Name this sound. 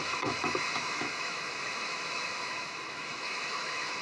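diving mask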